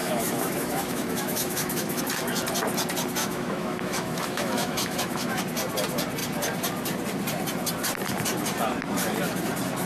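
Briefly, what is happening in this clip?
Clear plastic paint protection film crackling and clicking as it is stretched and worked over a car's hood.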